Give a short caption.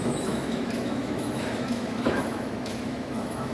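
Metalworking machinery running with a steady, dense noise.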